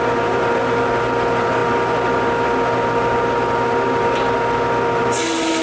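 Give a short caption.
Jet JJP-12HH 12-inch jointer/planer with a helical cutterhead running as a planer while a board feeds through: a steady machine whine with several held tones.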